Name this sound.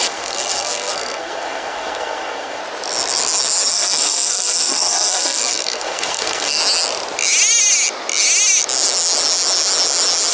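insects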